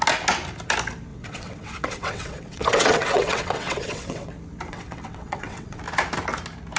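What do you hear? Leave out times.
Phone-case packaging of plastic and cardboard being handled and opened: scattered clicks and taps.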